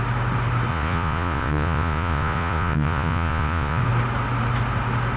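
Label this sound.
hand cutter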